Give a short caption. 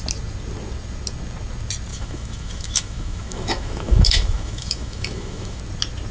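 Metal binder clips being pinched open and snapped onto the edges of a glass-topped plate stack: scattered small clicks and clacks of metal on glass.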